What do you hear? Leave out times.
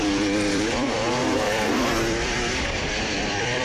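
1981 Yamaha YZ250's two-stroke single-cylinder engine racing on a motocross track. The revs climb and drop again and again as the rider works the throttle through the gears.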